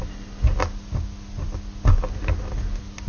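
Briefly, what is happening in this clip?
Hook pick and tension wrench single pin picking a small brass Yale pin-tumbler padlock: faint, irregular metallic clicks and taps as the pins are lifted and set, with a few sharper clicks scattered through.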